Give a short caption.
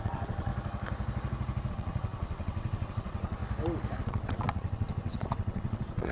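Yamaha XT 660's single-cylinder engine idling steadily, with a few light clicks over it.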